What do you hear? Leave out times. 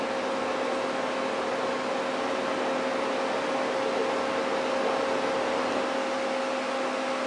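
Large gantry CNC drilling machine running at a steady pitch: a constant machine hum made of several steady tones over an even hiss, with no pauses or changes.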